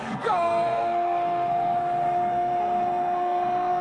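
A man's voice holding one long shouted note at an unwavering pitch, starting about half a second in: a football commentator's drawn-out cry after a goal.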